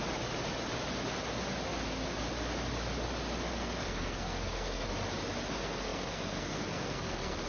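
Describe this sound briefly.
Waterfall pouring over rocks into a cascading mountain stream: a steady, even rush of water.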